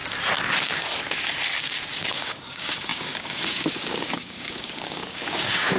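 Air rushing in through an open car window and buffeting the microphone, over the road noise of a moving car, with scattered crackles and clicks of the phone being handled.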